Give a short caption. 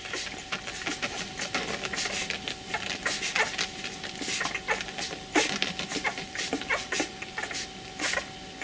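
Eight-day-old Australian Shepherd puppies suckling at their mother.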